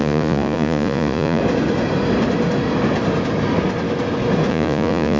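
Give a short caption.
Empty covered hopper cars of a fast freight train rolling past.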